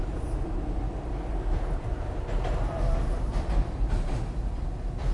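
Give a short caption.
SEPTA Market-Frankford Line subway car running through a tunnel, heard from inside the car: a steady low rumble with a few sharp clicks and a faint wavering whine.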